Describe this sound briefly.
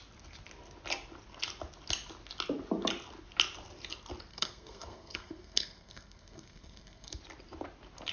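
A person biting and chewing grilled crocodile with crispy skin, close to the microphone: many sharp, irregular crunches throughout.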